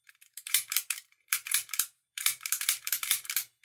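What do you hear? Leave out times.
Lock pick raking the pin tumblers of a cheap laminated-steel padlock under a tension wrench.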